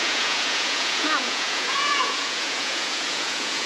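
Waterfall and rocky creek: a steady, even rush of falling water.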